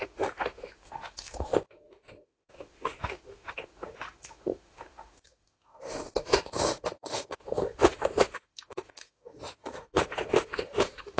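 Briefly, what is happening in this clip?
A person chewing and eating food, many quick clicks coming in runs broken by brief pauses.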